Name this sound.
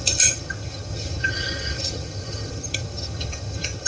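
packaging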